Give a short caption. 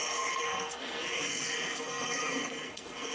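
Engine lathe chuck, with a crankshaft pulley mounted, being turned slowly by hand.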